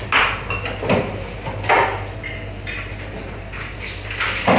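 A few sharp clinks and knocks of a bowl, spoon and other kitchenware being set down on a counter. Near the end a tap starts running.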